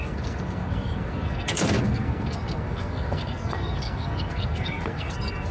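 A sheet-metal yard door banging shut once, about one and a half seconds in, with a sharp metallic impact.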